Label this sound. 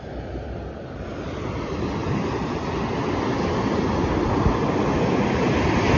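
ocean waves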